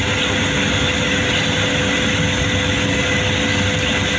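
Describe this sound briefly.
Steady background hum with a faint constant tone; no distinct handling or mechanical events.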